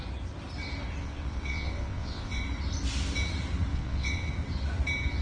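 Amtrak passenger train's diesel locomotive approaching: a steady deep rumble that slowly grows louder. A short high chirp-like tone repeats a little under once a second, and a brief hiss comes about two and a half seconds in.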